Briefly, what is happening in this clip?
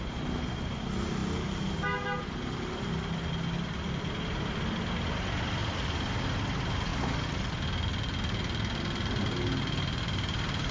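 Busy road traffic: a steady rumble of car and motorcycle engines passing.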